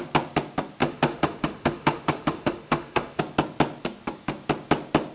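Rubber mallet tapping rapidly and steadily on the seized locking gas cap of a 2005 Honda VTX1800F's fuel tank, about four or five light blows a second. The blows are meant to knock the cap's stuck locking wings loose.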